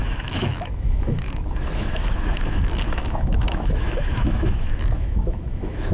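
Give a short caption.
Spinning reel being cranked to bring in a hooked fish, its gears whirring and clicking with each turn of the handle.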